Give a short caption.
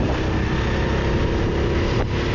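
Sodi SR4 rental kart's 390cc single-cylinder four-stroke engine running at race pace, dropping and climbing in pitch through the corners, with heavy wind rumble on the microphone.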